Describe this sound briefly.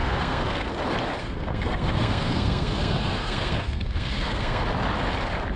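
Wind rushing over the camera microphone during a fast ski descent, mixed with the edges of Blizzard Quattro skis scraping across packed snow. The noise is steady and heavy at the low end.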